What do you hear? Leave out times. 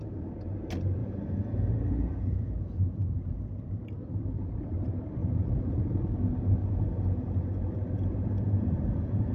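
Car driving, heard from inside the cabin: a steady engine and tyre rumble.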